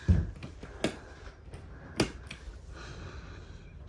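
A low thump, then two sharp clicks about a second apart: a wall light switch being pressed as the room lights come on.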